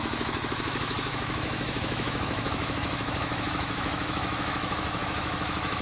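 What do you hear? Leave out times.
Single-cylinder horizontal diesel engine driving a mobile circular sawmill, running steadily under load as the blade rips a long waru log lengthways into planks.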